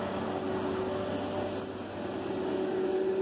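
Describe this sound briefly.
Massey Ferguson MF 9330 self-propelled crop sprayer's diesel engine running steadily as the machine crawls over a dirt bank and loose stones.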